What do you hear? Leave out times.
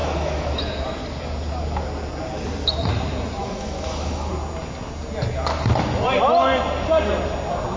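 Longsword sparring: scattered sharp strikes of blade on blade, some ringing briefly, with knocks on a hard floor and bursts of shouting voices. A steady low hum runs underneath.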